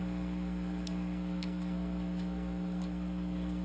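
A steady hum with a few faint ticks and clicks scattered through it.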